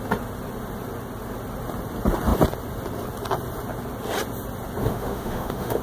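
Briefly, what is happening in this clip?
Steady low hum with a few soft knocks and rustles scattered through it.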